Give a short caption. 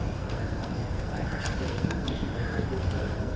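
Outdoor ambience of a children's football game on grass: scattered voices and shouts over a steady low rumble, a few sharp knocks of the ball being kicked.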